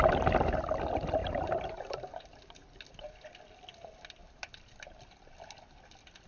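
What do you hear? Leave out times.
Water sloshing and bubbling around an underwater camera during snorkeling, in two loud spells.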